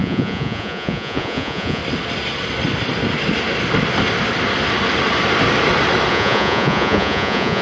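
A single-car KiHa 40 diesel railcar passing close by, its engine and wheels growing louder as it nears. The wheels clatter and knock over the rail joints.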